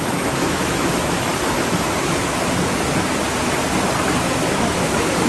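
Steady rush of water from a shallow rocky stream and a small waterfall cascading over rocks.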